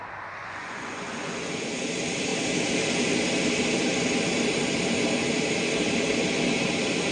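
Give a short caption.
Boeing 737-400 jet engines running. The first part is a distant, quiet rumble with a few faint clicks.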